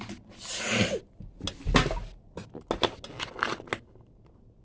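Handling noise of a plastic 2x2 puzzle cube being picked up: a brief rustle, then a series of short sharp plastic clicks.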